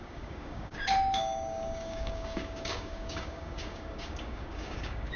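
Two-tone doorbell chime about a second in: a higher note, then a lower note held for about three seconds.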